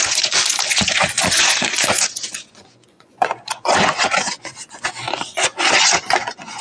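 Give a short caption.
A cardboard football trading-card box being torn and pried open by hand.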